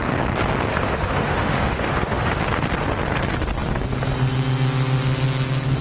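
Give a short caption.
Hexacopter drone's motors and propellers humming steadily, with wind rushing over the microphone.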